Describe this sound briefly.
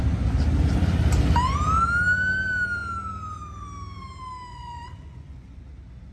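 A police siren gives one short wail.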